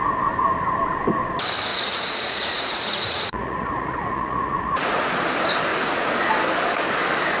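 Insects droning steadily at a high, even pitch, with a lower steady tone that comes and goes abruptly a few times where the recording is cut.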